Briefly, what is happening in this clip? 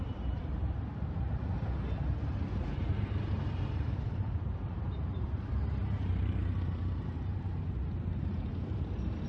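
Busy street traffic: the engines of cars, tricycle taxis and motorbikes running on the road make a steady low rumble, with scattered voices of people on the street.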